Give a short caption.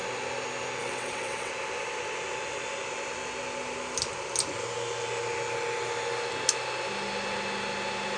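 Creality Ender 5 Plus stepper motors, driven by the silent V2.2 mainboard, auto-homing the axes: a faint low hum that changes pitch in stages as each axis moves and stops, with a few small clicks, over the steady whir of the cooling fans. The motor noise is very quiet, the sign of the silent stepper drivers.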